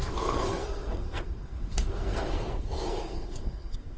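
Soft handling noise of a handheld plastic gimbal being picked up and moved, with one sharp click about two seconds in and a few fainter ticks.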